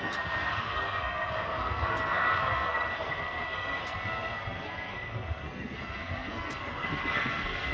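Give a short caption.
Jet airliner engines spooling up.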